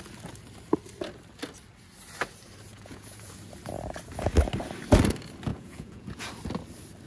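Irregular clicks and knocks of handling cardboard product boxes on a shop shelf, with two louder thumps a little past the middle.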